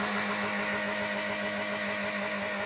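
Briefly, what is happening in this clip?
Car engine revved and held at a steady high rpm, with a handful of bolts dropped into its engine oil.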